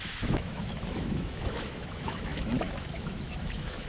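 Wind buffeting the microphone over choppy water, with waves washing against the bass boat's hull. A single sharp click about half a second in.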